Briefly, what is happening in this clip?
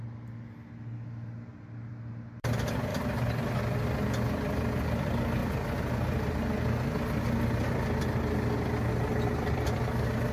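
Zetor 7211 tractor's four-cylinder diesel engine running steadily with a low, even drone, heard from inside the cab.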